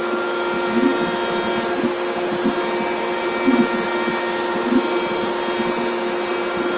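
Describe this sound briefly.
CAMaster Stinger I CNC router cutting plastic with a 3/8-inch end mill while its dust collector runs: a steady whine and rush of air.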